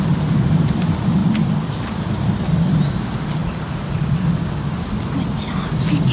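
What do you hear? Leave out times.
Steady, high-pitched chorus of insects, one even drone throughout, over a low, uneven background noise.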